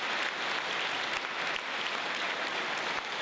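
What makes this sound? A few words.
applause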